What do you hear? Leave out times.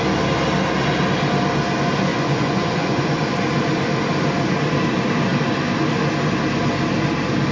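Diesel engines of a self-propelled forage harvester and a silage truck running steadily as the harvester chops corn and blows it into the truck box.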